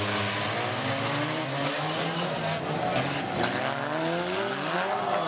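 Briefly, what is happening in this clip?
Several demolition-derby stock cars' engines revving hard as the heat gets under way, their pitch climbing and dropping over one another.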